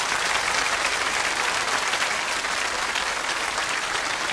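Studio audience applauding steadily, a dense even clapping.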